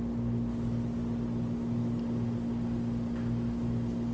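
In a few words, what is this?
hum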